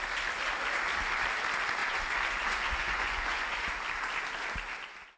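Audience applauding steadily; the applause cuts off suddenly near the end.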